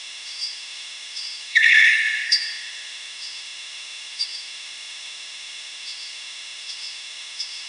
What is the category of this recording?
Soundscapes > Nature